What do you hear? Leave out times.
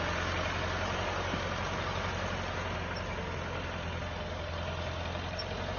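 Diesel farm tractor engine running steadily under load as it pulls a disc plough through the soil, a low hum that eases slightly as the tractor moves away.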